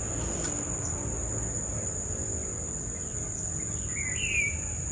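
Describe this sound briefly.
Evening insects trilling in one steady high-pitched note.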